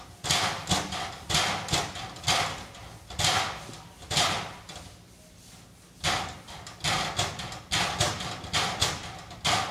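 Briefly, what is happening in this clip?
Amur tiger mother and cub play-fighting: a string of about fifteen short, hissy bursts at uneven spacing.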